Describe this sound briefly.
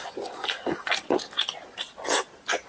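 A person chewing mouthfuls of rice and chicken curry eaten by hand: a dense, irregular run of wet smacking clicks.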